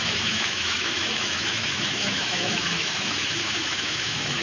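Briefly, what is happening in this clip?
A metal spatula scrapes and clicks against an aluminium wok holding garlic and onion.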